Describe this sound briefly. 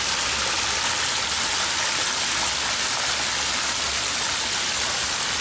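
Water from a small man-made waterfall splashing and trickling down a series of flat stone ledges between boulders, a steady splashing hiss.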